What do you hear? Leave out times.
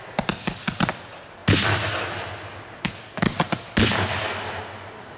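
Low-noise ('silent') 30 mm firework cake.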